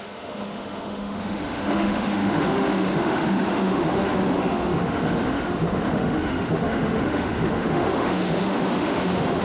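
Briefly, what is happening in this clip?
Keihan electric train running past on the rails: wheel rumble and clatter builds up and stays loud.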